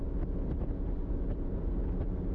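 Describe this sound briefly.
The twin engines of a 2002 Fountain 35 Lightning powerboat running hard on a top-speed run, accelerating from about 50 to nearly 80 mph, with wind buffeting the microphone.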